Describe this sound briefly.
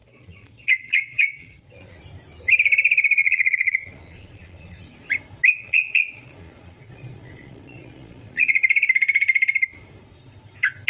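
Yellow-vented bulbul (trucukan) calling.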